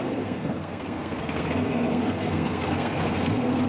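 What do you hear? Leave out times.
Loud, steady idle of a drag-race 1970 Chevy Nova's engine, with other race cars idling alongside.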